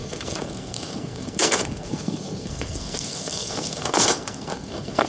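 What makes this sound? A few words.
wooden poles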